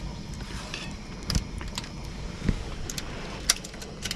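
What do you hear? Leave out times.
Light clicks and clinks of eating utensils against dishes as a meal begins, irregular and scattered.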